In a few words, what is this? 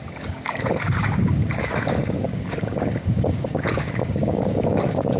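wading water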